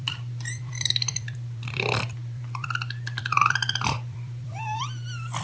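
A baby's wordless vocal sounds: a few short high-pitched squeaks, then longer up-and-down coos and a rising squeal, with a couple of soft knocks in between.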